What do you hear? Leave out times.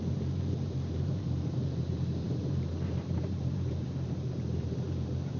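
Twin jet-drive engines of a Yamaha 242 Limited jet boat idling, heard from on board as a steady low drone that holds the same pitch and level throughout, while the boat backs slowly in reverse at idle.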